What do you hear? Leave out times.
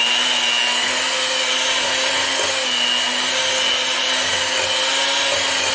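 Electric hand mixer running steadily, its beaters churning flour into Nutella batter in a glass bowl.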